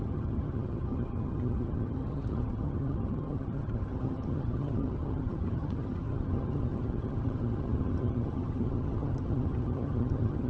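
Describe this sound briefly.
Car driving in town traffic, heard from inside the cabin through a dashcam microphone: a steady low rumble of engine and road noise with a constant hum, played back at double speed.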